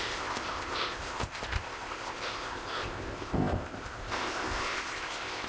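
Sea surge washing around rocks, with wind buffeting the microphone and a sharp knock about one and a half seconds in.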